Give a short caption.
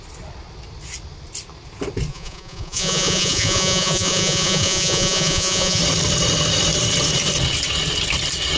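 Tap water running into a stainless steel sink as scallions are rinsed by hand.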